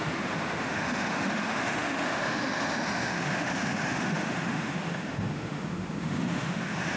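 Small waves washing onto a sandy beach, a steady wash that swells and eases, with some wind on the microphone.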